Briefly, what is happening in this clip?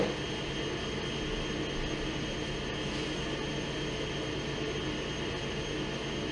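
Steady whir of a KitchenAid stand mixer whipping cream at raised speed, mixed with a range-hood fan on low.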